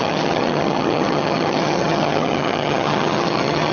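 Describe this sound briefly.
Daegu Subway Line 1 train running into the station through a curved tunnel: a steady rumble of steel wheels on rail, with high-pitched wheel squeal from the curve.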